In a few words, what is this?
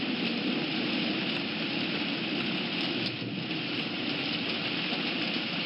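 rain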